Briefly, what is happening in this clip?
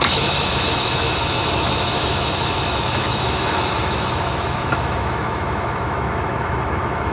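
Semi-truck's diesel engine idling steadily, heard from the cab.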